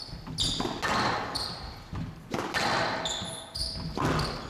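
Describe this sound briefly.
A squash rally.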